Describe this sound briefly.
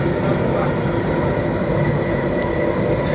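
Delhi Metro electric train running at speed, heard from inside the carriage: a steady rumble of wheels on rail with a constant humming tone over it.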